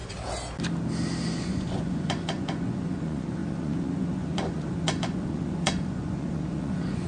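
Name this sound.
hum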